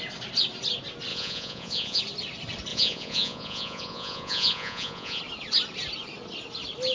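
Small birds chirping: many short, high chirps repeating irregularly throughout.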